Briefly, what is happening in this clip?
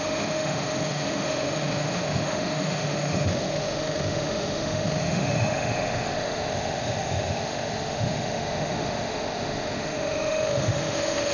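Handheld electric high-pressure washer running, spraying water onto a split AC's blower wheel to clean it.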